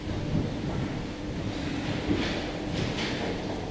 Victoria and Albert Museum, South Kensington, London, United Kingdom - National Art Library, reading room
sounds in the reading room of National Art Library, London
London, UK, 20 October 2012